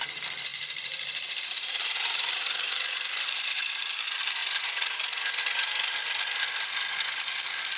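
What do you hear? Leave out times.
Small live-steam garden-railway locomotive with a vertical boiler, running with a steady hiss of steam and a light metallic rattle from its running gear.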